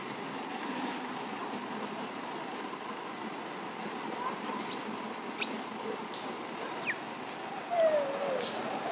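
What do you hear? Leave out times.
Steady outdoor background noise.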